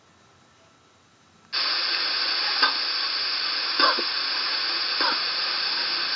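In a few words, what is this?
recording hiss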